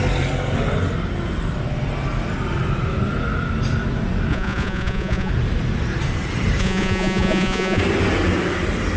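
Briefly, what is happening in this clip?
Road traffic on a city street: a steady engine rumble, with several vehicles passing by in turn.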